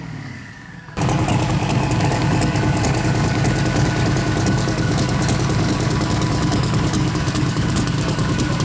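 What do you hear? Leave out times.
Twin-turbo Chevrolet S-10 pickup's engine idling steadily at close range.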